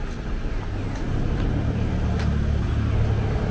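Low, steady engine-like hum that grows a little louder about a second in, with a few faint clicks.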